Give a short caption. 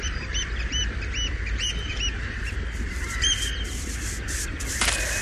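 Jungle ambience with a steady low rumble and bird calls.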